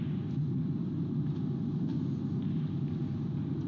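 Steady low hum of the snooker arena's room noise, with a few faint clicks of snooker balls about half a second and about two seconds in.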